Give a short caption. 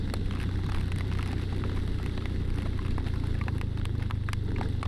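Motorcycle engine running steadily while riding in heavy rain, with raindrops spattering and ticking on the camera.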